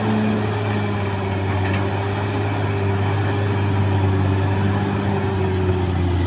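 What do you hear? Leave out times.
Caterpillar D6R XL bulldozer's diesel engine running steadily under load as it pushes earth.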